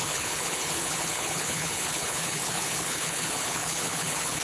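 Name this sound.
nail machine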